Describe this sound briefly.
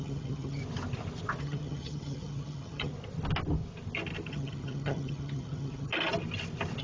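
Pickup truck creeping along a rough brush-lined dirt track: a steady low rumble of engine and tyres, with branches scraping and snapping along the body in scattered sharp clicks, the sound of the paint getting scratched.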